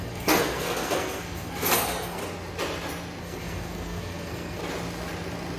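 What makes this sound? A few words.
dent repair rod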